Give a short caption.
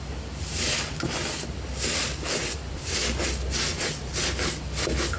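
Hands squishing and pressing clear red slime, making sparse soft sticky clicks and pops.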